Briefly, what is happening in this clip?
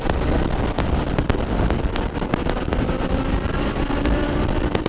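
Triumph Trident 660 three-cylinder engine cruising at speed, its note drifting slowly up and down, under heavy wind rumble on the microphone.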